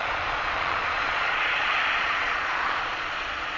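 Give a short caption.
Boeing 777-300ER's twin GE90 turbofan engines running, heard from behind as the airliner moves away along the runway.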